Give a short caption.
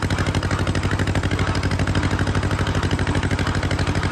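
John Deere 420W tractor's two-cylinder engine running steadily while the tractor is driven, with an even, unchanging beat.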